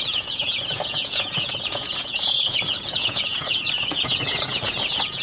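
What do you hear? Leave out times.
Dozens of newly hatched chicks peeping all at once: a constant chorus of high, rapid cheeps.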